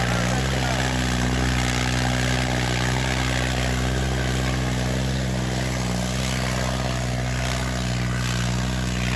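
Diesel tractor engine running steadily at constant revs, a deep even drone with no changes in speed.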